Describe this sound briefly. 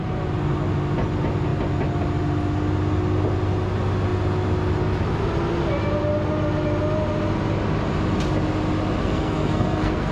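Roll-off truck's diesel engine running steadily under load to drive its hydraulic hoist as a steel dumpster is pulled up onto the truck.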